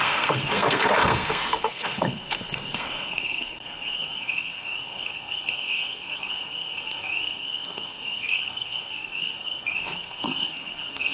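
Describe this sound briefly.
A dense chorus of spring peepers, many short rising peeps overlapping without a break.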